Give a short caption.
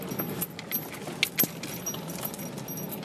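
Car driving slowly on an unpaved road, heard from inside the cabin: a steady low rumble of engine and tyres.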